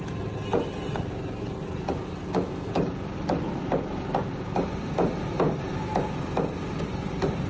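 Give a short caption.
Heavy cleaver chopping raw mutton into mince on a wooden log chopping block.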